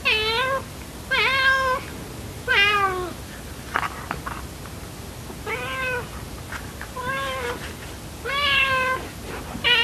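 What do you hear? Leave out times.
A black-and-white tuxedo cat meowing over and over, begging.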